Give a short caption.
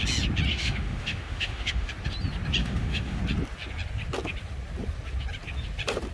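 A flock of gulls and feral pigeons crowding over food.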